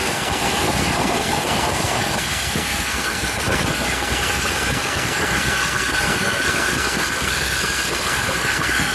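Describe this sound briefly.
Boat's outboard motor running steadily at cruising speed over a constant rush of wind and water.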